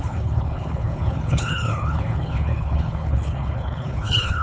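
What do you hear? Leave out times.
A three-week-old kitten mewing over and over: short, high calls that rise and fall in pitch.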